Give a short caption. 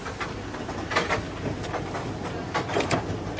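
Heritage train carriage rumbling steadily along the track, with scattered clacks and knocks from the wheels and running gear.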